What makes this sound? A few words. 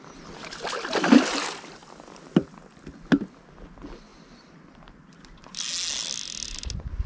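fish splash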